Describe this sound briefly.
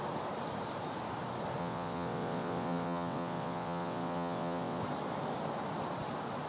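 Steady, faint chorus of insects with a constant high-pitched buzz, over a soft even hiss.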